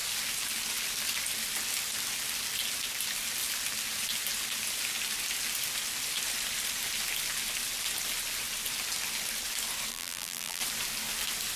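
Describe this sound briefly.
Steady rain falling on leaves and wet ground: an even hiss with many single drops ticking out sharply above it.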